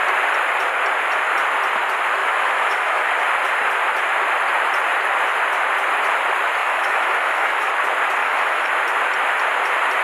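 Steady rush of flowing river water over a riffle, unbroken and even in level.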